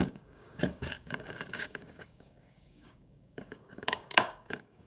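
Clear plastic enclosures being handled: a sharp knock at the start, a few clicks about a second in, and a cluster of clicks and scrapes near the end, the loudest about four seconds in.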